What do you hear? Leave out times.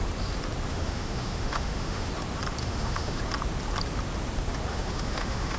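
River-side outdoor ambience: a steady low rumble with scattered faint short clicks and chirps.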